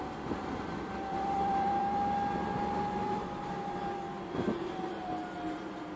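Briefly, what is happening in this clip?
City transit bus with its original Voith automatic transmission, heard from inside the cabin.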